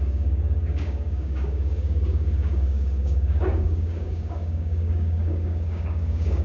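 A steady low rumble with a few faint clicks and knocks.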